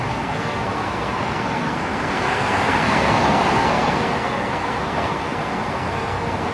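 A road vehicle passing by, its sound swelling and fading about three to four seconds in, over a steady low engine hum.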